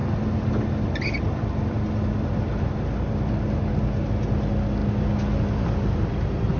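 Semi-truck driving on a wet highway, heard from inside the cab: a steady low engine drone with road and tyre noise. A low steady tone in the drone fades out about five and a half seconds in.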